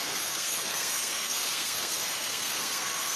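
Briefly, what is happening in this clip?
Cartridge start of a B-52's eight Pratt & Whitney TF33 turbofans.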